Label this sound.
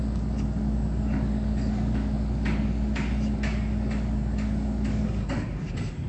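hydraulic breaker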